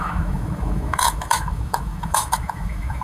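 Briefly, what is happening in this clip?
Hands fitting a 9-volt battery into a guitar's battery compartment and handling its cover plate.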